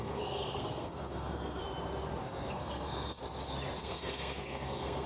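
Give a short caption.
Birds chirping, with many short high calls repeating throughout.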